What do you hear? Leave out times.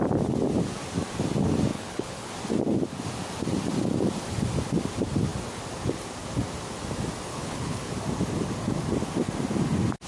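Wind gusting across the camera's microphone.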